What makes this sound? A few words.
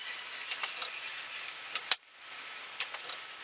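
air rifle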